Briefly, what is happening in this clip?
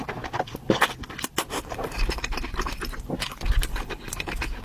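Close-miked eating sounds.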